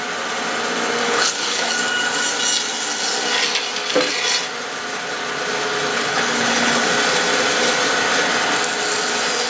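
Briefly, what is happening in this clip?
Band saw ripping lengthwise through a log fed on a Little Ripper sawmill sled: a steady cutting sound over the saw's hum.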